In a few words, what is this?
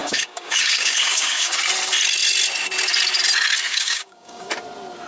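air blowgun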